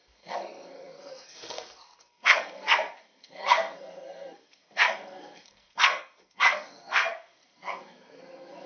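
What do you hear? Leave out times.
Small dog barking at a toy on the floor.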